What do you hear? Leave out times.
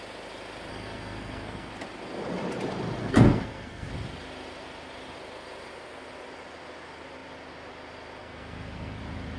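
A Hyundai Starex van's doors and fittings being handled over a steady low hum.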